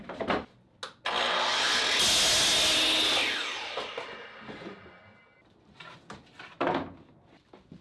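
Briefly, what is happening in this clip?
Pieces of pallet wood knocking and clattering as they are handled and stacked.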